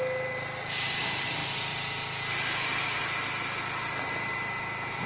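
R68 subway train standing at the platform with its doors open, its low hum and a steady high whine running throughout. The second, lower note of the door chime ends in the first second. About a second in, a sudden loud hiss of released air starts and then settles to a softer hiss.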